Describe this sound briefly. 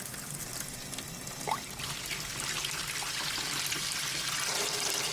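Freshly pressed sugarcane juice pouring in a steady stream from a pipe into a plastic tub, splashing into the foamy juice as the tub fills, growing slightly louder.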